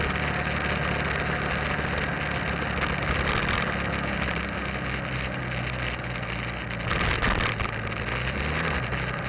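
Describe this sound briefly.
Motorcycle engine running steadily while riding, heard from the bike itself, under a steady rushing noise.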